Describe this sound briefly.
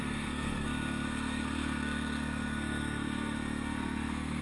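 Yamaha Grizzly 550 ATV's single-cylinder four-stroke engine running at a steady pace.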